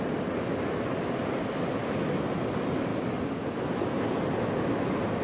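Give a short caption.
Ocean surf breaking and washing up a beach in a steady rush, with wind on the microphone.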